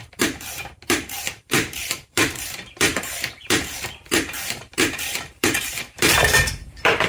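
Socket ratchet clicking on each back-swing, about one and a half strokes a second, as it winds a nut along an all-thread rod on a homemade Unistrut puller drawing a Kubota V2203 flywheel off its crankshaft. Near the end a longer metallic scraping rattle as the flywheel comes free.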